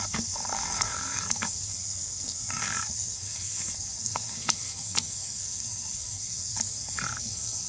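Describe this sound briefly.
Forest insects keep up a steady high drone.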